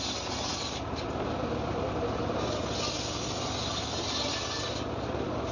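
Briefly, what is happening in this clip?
Homemade circular table saw ripping teak slabs into boards.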